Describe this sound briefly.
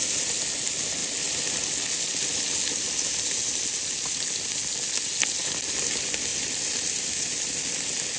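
Bacon and chops sizzling on a hot grill grate: a steady hiss with a few small pops.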